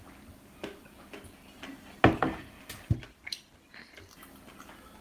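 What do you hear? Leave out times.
Small clicks and taps of a meal at a table, with a fork on a plate and chewing.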